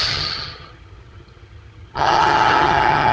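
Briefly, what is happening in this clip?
A man taking one deep breath.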